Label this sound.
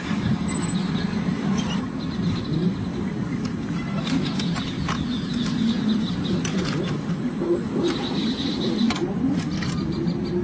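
gas burner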